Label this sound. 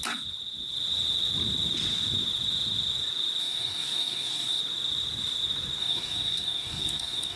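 bow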